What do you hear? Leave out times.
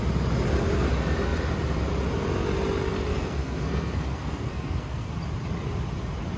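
Riding a scooter through city traffic: a steady low rumble of wind and road noise on the microphone.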